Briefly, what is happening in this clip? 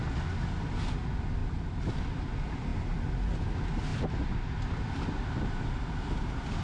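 Hyundai Alcazar diesel SUV driving, heard from inside the cabin: a steady low rumble of engine and road noise. There are a few faint clicks.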